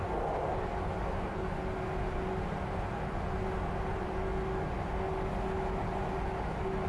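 JNR 475 series EMU (KuMoHa 475-42) running through the Kurikara Tunnel, heard from its vestibule deck: the steady noise of its MT54 DC traction motors and 19:80 gearing, with a pitched tone that fades in and out.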